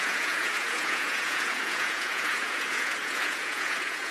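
Spectator crowd applauding steadily in an indoor arena, as a dense even clapping that eases off a little near the end.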